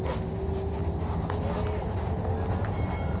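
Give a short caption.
Intercity bus's diesel engine running under way with a steady low drone and road noise, heard from the driver's cab.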